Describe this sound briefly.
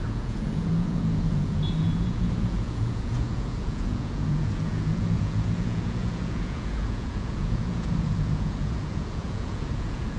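Steady road-traffic rumble.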